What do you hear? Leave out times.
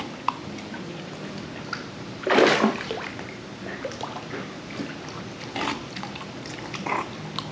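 Short, scattered noises from a dog.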